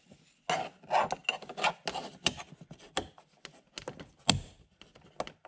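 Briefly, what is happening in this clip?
Gloved hands handling an acrylic wind deflector panel and its mounting brackets while the knobs are snugged up: irregular rubbing, tapping and knocking.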